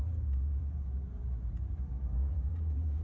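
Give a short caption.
BMW E36's inline-six engine heard from inside the cabin, pulling away from a stop at low speed: a deep steady drone with the pitch rising several times as it revs up through the gears.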